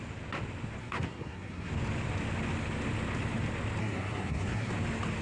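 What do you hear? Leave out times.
Construction-site noise: an engine running steadily with a low hum.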